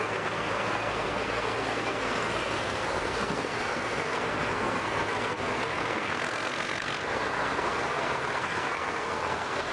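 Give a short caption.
A line of diesel farm tractors driving past one after another, their engines running steadily, with tyres swishing on the wet road.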